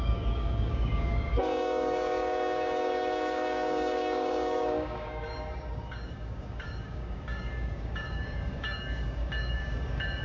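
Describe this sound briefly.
Freight locomotive air horn sounding three steady blasts.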